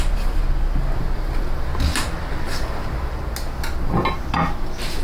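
A sharp click at the start, then a few scattered light clicks and knocks from handling on a kitchen counter, over a low steady hum.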